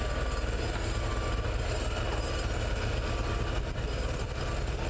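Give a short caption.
Hydraulic excavator's diesel engine running at a steady low rumble, with indistinct voices over it.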